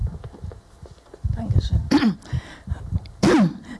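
A handheld microphone being handled and passed along, giving low bumps and thuds, then a person clearing the throat into it twice, about two seconds in and near the end, each with a falling pitch.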